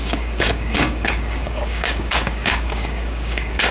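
Tarot cards being shuffled and handled by hand, a run of short, sharp, irregular snaps.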